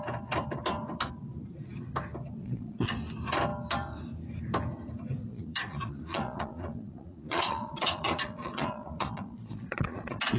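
Hand wrench clicking in short, irregular runs as it is worked back and forth on a suspension control-arm bolt, loosening it.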